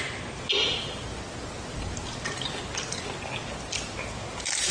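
Close-miked eating of Flamin' Hot Doritos nachos loaded with toppings: a sharp crunch under a second in, soft chewing, then a loud crunch of a chip being bitten near the end.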